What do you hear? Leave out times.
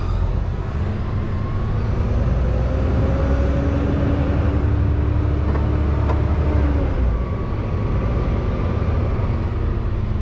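Semi truck's diesel engine running under throttle while reversing a trailer, its pitch rising and falling.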